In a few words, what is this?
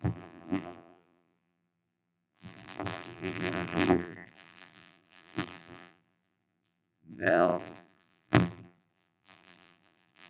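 plastic bag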